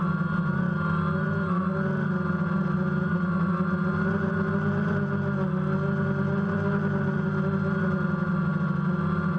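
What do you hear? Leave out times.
DJI Phantom quadcopter's electric motors and propellers, heard from the GoPro mounted on it: a loud, steady buzzing whine whose pitch wavers a little as the drone flies.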